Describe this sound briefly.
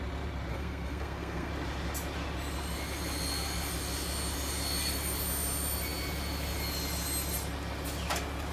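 Crane truck's diesel engine running steadily.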